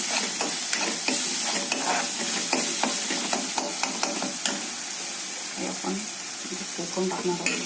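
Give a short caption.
Steel spatula stirring and scraping through a tomato-onion masala in a black coated kadhai, with many quick scrapes and taps against the pan over a steady frying sizzle. The masala is being cooked down on low gas until the tomatoes mash completely.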